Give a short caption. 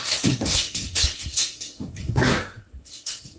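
A puppy's play noises: a busy run of short yips and whines.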